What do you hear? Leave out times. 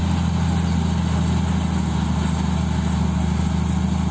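Diesel engines running steadily.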